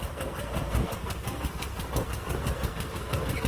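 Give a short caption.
Motorbike engine running along with the single-cylinder diesel of a sand-loaded công nông three-wheeled farm truck chugging in a fast, even beat.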